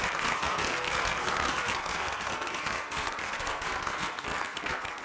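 Small room audience applauding steadily, a dense run of many hand claps.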